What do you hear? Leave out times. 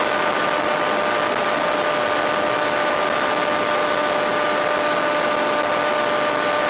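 A model plane's electric motor running steadily as a whine over a constant rushing hiss.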